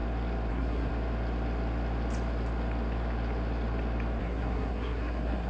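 Steady low mechanical hum with a constant drone and no other events: room tone.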